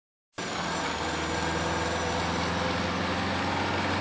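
Bus engine running steadily, cutting in suddenly about half a second in.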